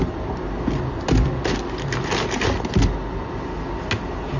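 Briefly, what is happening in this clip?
Handling noise from sneakers being picked up and turned in their cardboard box: a scatter of light knocks and taps.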